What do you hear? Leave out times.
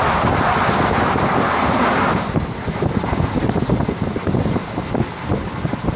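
Running noise of a moving express passenger train, heard from on board: the rumble and rattle of wheels on the track.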